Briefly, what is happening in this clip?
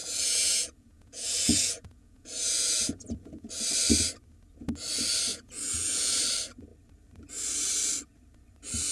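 Barn owl begging calls: long rasping hisses.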